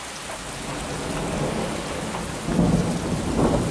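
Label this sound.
thunderstorm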